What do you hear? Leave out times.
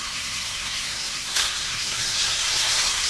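Lego vehicle's small electric motor and plastic gears whirring and rattling as it drives across a hard floor.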